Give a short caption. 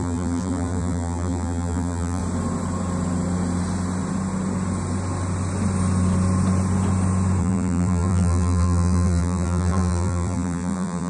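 Excavator's diesel engine running steadily while digging.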